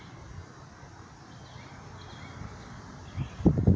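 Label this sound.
train horn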